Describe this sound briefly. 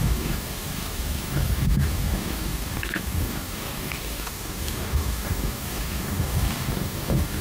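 Domestic cat purring faintly while being brushed around the face.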